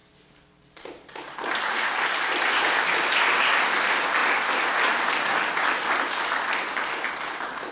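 Audience applauding, starting about half a second in, swelling quickly and dying away near the end.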